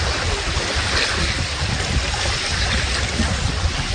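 Wind buffeting the microphone in uneven low rumbles over the steady wash of lake waves on a sandy shore.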